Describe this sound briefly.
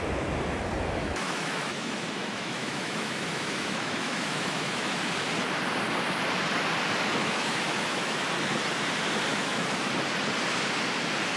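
Steady rush of the Niagara River's upper rapids, white water pouring over rocks just above the falls.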